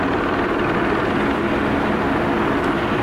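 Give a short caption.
Sky Fox news helicopter hovering, its rotor and turbine a steady drone mixed with road traffic noise.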